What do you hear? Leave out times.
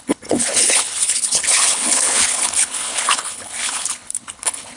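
Water splashing and sloshing. It opens with a swell of wash.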